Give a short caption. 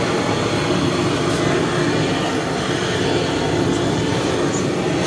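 Gas brazing torch flame burning on a refrigerator compressor's copper line, a steady rushing noise that holds even throughout.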